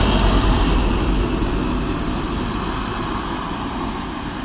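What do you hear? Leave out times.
Renault Mégane Coupé driving past.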